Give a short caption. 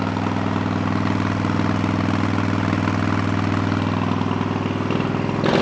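2007 Honda VTX1300C's carbureted V-twin idling steadily through aftermarket exhaust pipes on choke.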